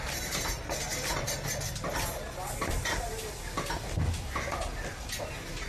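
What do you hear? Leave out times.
A butcher's cleaver chopping goat meat on a wooden chopping block.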